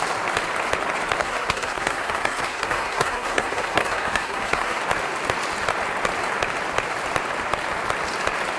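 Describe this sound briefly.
Audience applauding: many hands clapping in a dense, steady sound that holds throughout.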